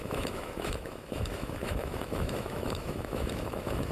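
Footsteps crunching in snow at a walking pace, about two steps a second, over a low rumble on the microphone.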